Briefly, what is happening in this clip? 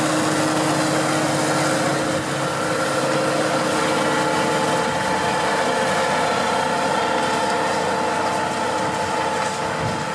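Deutz-Fahr 6155 tractor's diesel engine running steadily under load as it pulls a power harrow through the soil.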